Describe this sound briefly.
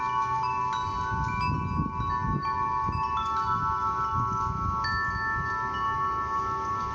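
Wind chimes ringing continuously.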